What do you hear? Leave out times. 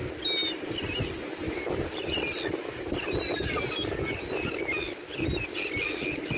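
A flock of gulls calling.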